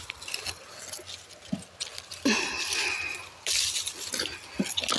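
Apple tree leaves and twigs rustling and rattling as the branches are pushed through and handled, in irregular bursts with sharp crackles, loudest near the end.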